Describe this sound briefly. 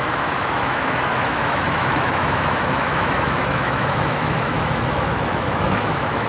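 Siemens Avento tram-train rolling toward the listener on its track, a steady running noise mixed with street traffic.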